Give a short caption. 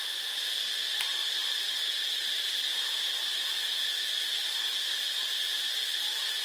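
Steady insect chorus, a constant high-pitched buzz that does not change, with a few faint clicks.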